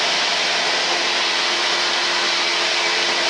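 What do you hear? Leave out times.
Steady drone of a 1978 Cessna 172N's four-cylinder Lycoming engine and propeller in level flight, heard through the pilot's headset intercom.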